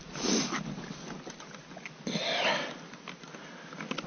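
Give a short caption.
A man breathing hard.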